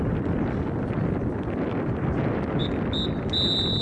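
Wind buffeting the microphone, with a referee's whistle near the end: two short blasts about three seconds in, then one longer blast, signalling the end of the half.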